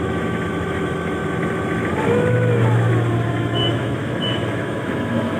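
Forklift engine running steadily, swelling up and back down briefly a little under halfway through as the operator works the lift. A few short high beeps sound near the end.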